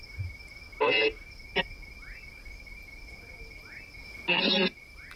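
Two brief bursts of crackly sound from a spirit box, one about half a second in and a louder one near the end, answering a question put to the spirits. A steady high insect trill runs underneath.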